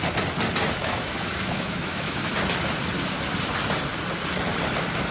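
Heavy hailstorm: a dense, steady roar of hailstones pelting down, made of countless individual clicks and taps as they strike the ground.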